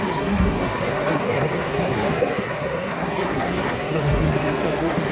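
Motorboat running at speed over choppy water: a steady rumble of engine, rushing water and wind buffeting the microphone, with a couple of low thumps from the hull meeting the chop.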